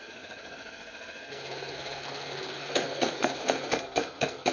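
Airsoft rifle fire in a gunfight. A steady buzzing rattle fills the first few seconds. Then about eight sharp single shots follow at roughly four a second.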